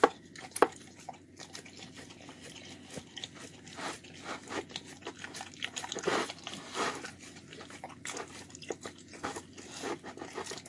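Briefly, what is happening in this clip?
A dog eating from and licking its food bowl: wet tongue-lapping and smacking, with irregular sharp clicks and knocks against the bowl, a few much louder than the rest.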